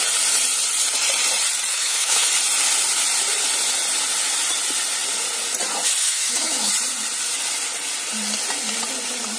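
Water poured into a hot wok of curry hits the pan and sizzles loudly, hissing steadily while a ladle stirs through it. The sizzle slowly dies down toward the end.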